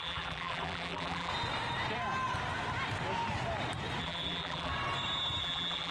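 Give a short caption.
Steady din of a large hall with several volleyball courts: many overlapping voices from players and spectators, and volleyballs being hit and bouncing on the courts.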